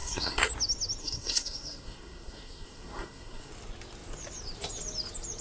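Woodland birdsong: quick runs of repeated high chirps, once about half a second in and again near the end, over a quiet background with a couple of faint knocks.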